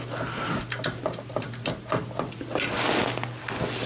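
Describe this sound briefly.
Irregular clicks, taps and scrapes of hand-tool work on the metal parts of an oil burner, a screwdriver at its screws, with a few louder rustling swishes. A faint steady low hum runs underneath.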